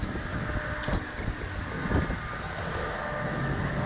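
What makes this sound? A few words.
wind noise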